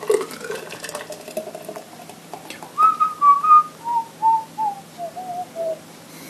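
A person whistling a short tune: a few soft notes, then a run of brief notes stepping downward in pitch for about three seconds.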